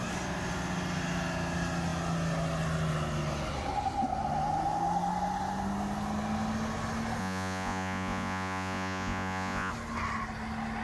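Dodge Dakota pickup doing a burnout: the engine is held at high revs while the rear tyre spins and squeals on the pavement, throwing up heavy smoke. The engine pitch dips early on, then climbs and holds at a steady high rev through the second half.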